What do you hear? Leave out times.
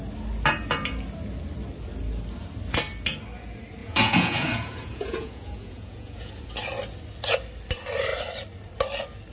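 Chopped okra frying in oil in a metal pot, sizzling, while a metal spoon stirs and scrapes it against the pot in irregular strokes.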